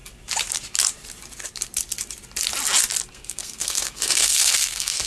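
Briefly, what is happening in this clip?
Foil wrapper of a Topps Chrome trading-card pack crinkling and tearing as it is opened by hand, with cards rustling as they are handled.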